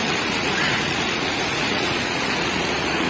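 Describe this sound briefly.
Steady, even rushing outdoor background noise with no distinct events in it.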